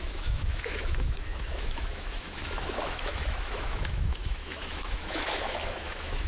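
Wind buffeting the camera microphone with an uneven low rumble, over faint hiss from lapping sea water.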